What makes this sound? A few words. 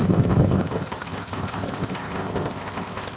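boat engine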